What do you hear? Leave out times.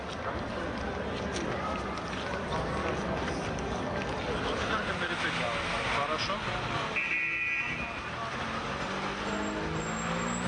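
Busy street at night: steady traffic noise from passing cars, with people talking.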